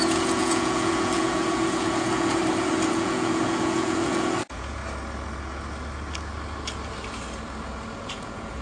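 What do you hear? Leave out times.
Heavy scrap-processing machinery running steadily: the diesel engine and hydraulics of an Al-Jon 580 car logger (portable scrap metal baler) and its grapple as scrap cars are loaded.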